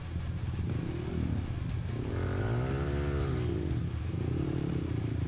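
Honda CRF150L dirt bike's single-cylinder four-stroke engine running at low speed with the throttle blipped up and down; the biggest rev rises and falls about two and a half seconds in.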